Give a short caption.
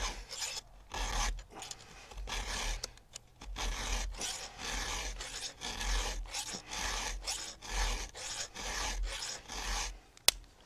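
Round chainsaw file rasping across the cutters of a 3/8 chain in quick, repeated hand strokes, sharpening a dull chain, with an occasional sharp tick of metal on metal.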